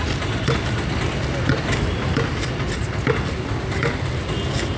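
Basketball dribbled on a hard outdoor court: six bounces, roughly one a second, each a sharp smack with a short ringing note. A steady low rumble runs underneath.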